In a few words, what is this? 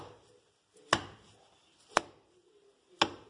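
dough slamming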